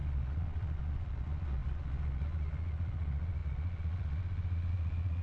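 Triumph Bonneville T120's 1200 cc parallel-twin engine running steadily under way, heard from on the bike as a loud, deep, even exhaust drone. A faint high whine slowly rises in pitch over the second half.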